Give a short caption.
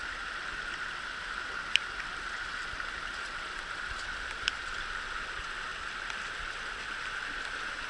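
Mountain creek water rushing steadily over rocks and through an aluminium Eldorado sluice box, with a few sharp clicks scattered through it.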